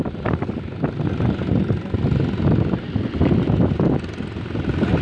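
Rumble of a moving motor vehicle on the road, with wind buffeting the microphone as it travels.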